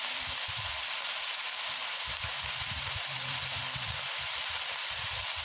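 Diced beef sizzling steadily as it sautés in a little oil in a frying pan.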